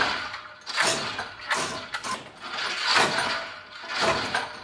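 Drop-test tower running repeated falls of a 100 kg test weight on a rope: a series of loud rushing, clattering bursts about once a second.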